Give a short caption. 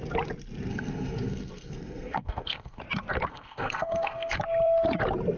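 Water moving around an underwater camera housing: a steady low rumble and gurgle.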